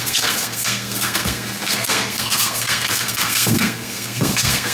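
Claws of a grizzly bear cub and a goldendoodle clicking and scrabbling on a tile floor as the two wrestle. There are irregular scratchy clicks throughout, a couple of heavier thumps about three and a half to four and a half seconds in, and a steady low hum underneath.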